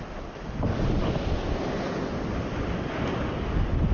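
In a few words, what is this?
ocean waves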